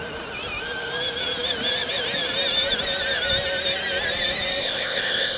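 Battery-powered Peg-Perego John Deere Gator ride-on toy driving over grass: its electric drive motors and gearboxes whine steadily, the pitch wavering with the load, loudest as it passes close about three to four seconds in.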